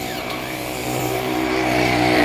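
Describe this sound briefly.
Motorcycle engine passing on the road.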